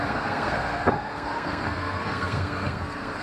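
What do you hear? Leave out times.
R160B subway car with Siemens propulsion running through a tunnel.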